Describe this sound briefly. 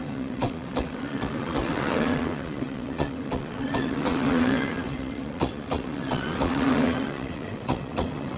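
Chu-Kuang express passenger coaches rolling past as the train pulls out. Their wheels clatter over the rail joints in a swell for each car, and the swells come closer together as the train gathers speed, over a steady hum.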